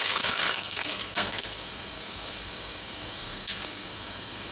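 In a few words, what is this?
plastic packaging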